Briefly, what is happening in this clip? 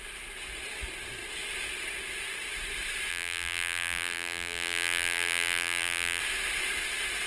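Steady rushing noise of street luge or longboard wheels rolling on asphalt, mixed with wind.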